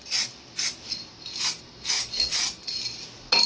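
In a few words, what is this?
spray can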